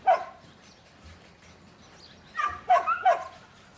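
Dog barking: two sharp barks at the start, then a quick run of three near the end.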